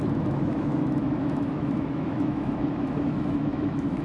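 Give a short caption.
Steady road noise of a car driving on a wet highway, heard from inside the cabin: a constant hum of tyres and engine.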